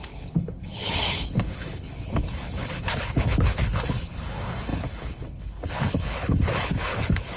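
Microfibre cloth rubbed briskly over a car's textured plastic glovebox lid, wiping interior detailer dressing across the panel: a run of irregular scratchy wiping strokes, a few louder than the rest.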